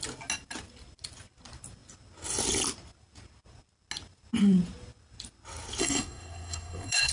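Close-up eating sounds from a mouthful of chicken wonton soup: chewing with many small wet mouth clicks, and short sips of broth from a ceramic soup spoon, one longer sip about two and a half seconds in.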